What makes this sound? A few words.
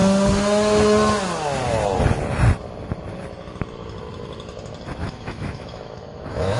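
chainsaw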